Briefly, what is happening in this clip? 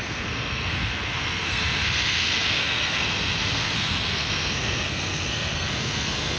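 Jet engines of a Southwest Airlines Boeing 737 on the runway: a steady rushing jet noise that grows gradually louder as the plane draws nearer.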